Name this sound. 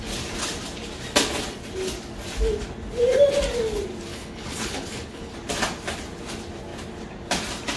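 dishes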